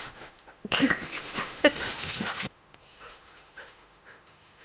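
Border collie barking at the owner: one sharp bark, then a longer, harsher whining vocalisation of about two seconds that stops abruptly, followed by faint small sounds. It is demand barking, urging the owner to hurry.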